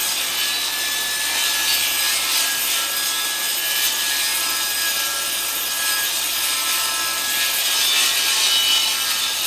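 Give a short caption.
Portable jobsite table saw running free.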